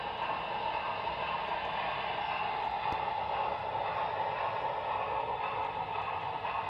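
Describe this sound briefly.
A model steam locomotive and its freight cars running on model railroad track: a steady mix of motor hum and wheel clatter on the rails, growing a little louder and softer as the train moves along.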